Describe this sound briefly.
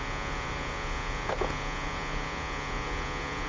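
Steady electrical mains hum with hiss in the recording, no speech.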